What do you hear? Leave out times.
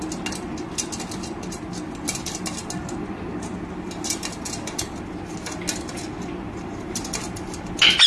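Rose-ringed parakeet in a wire cage: scattered light clicks and taps of beak and feet on the wire and perch.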